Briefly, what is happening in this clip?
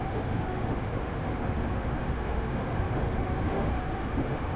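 Hankyu 8300 series electric train, a later Toyo GTO-VVVF car, running between stations, heard from inside the car: a steady rumble of wheels on rail, with a faint steady whine that comes and goes and the car's air conditioning running.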